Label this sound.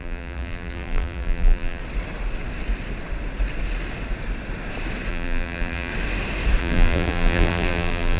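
river rapids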